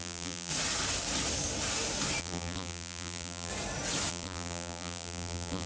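Food sizzling in a large wok over the steady rush of a gas wok burner, with a few sharp clanks of the metal spatula against the wok.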